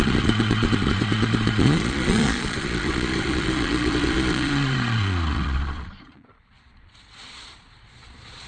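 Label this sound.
snowmobile engine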